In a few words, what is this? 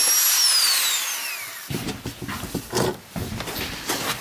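power drill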